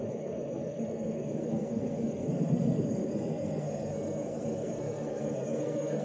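A low, steady droning rumble from a dark, tense television score, with thin high tones above it that start to rise in pitch near the end.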